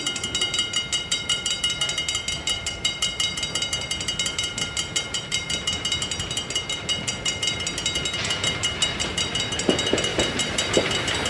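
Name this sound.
level crossing bells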